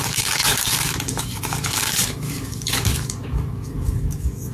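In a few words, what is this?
card pack wrapper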